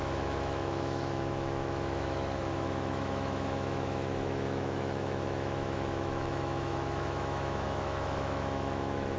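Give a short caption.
Paramotor's two-stroke engine and propeller running steadily in flight, heard close up from the pilot's harness.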